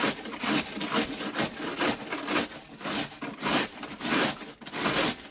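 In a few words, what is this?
cabbage shredder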